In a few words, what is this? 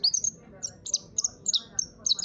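songbird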